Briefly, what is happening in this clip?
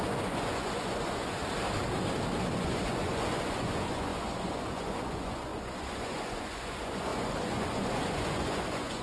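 Sea waves breaking and washing up the shore.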